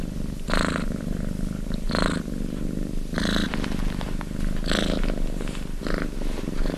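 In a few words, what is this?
cat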